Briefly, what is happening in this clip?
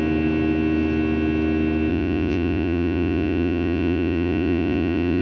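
Boeing 737-900ER's CFM56-7B turbofans and airflow heard from inside the cabin during the climb: a steady, loud drone with a low rumble and several constant humming tones.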